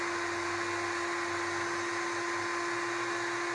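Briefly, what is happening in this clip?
Shop vac running steadily, pulling sawdust up its hose through a Dust Deputy cyclone separator: a constant motor whine over rushing air.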